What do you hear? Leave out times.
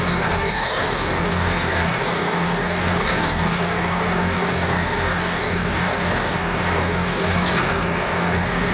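Tractor engine running steadily.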